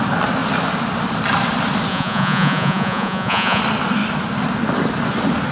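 Ice hockey game noise heard from a goalie's helmet camera: skate blades scraping and carving the ice over a steady wash of rink noise, with a few louder scrapes.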